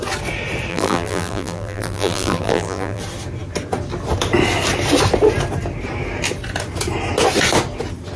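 Paper rustling and scattered light taps and clicks as craft packaging and sheets are handled, with a sharper click about a second in and a quick cluster of louder clicks near the end.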